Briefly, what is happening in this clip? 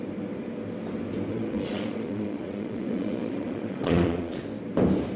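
Drywall being sanded with a long-handled pole sander: scraping strokes of the sanding head over a steady machine hum.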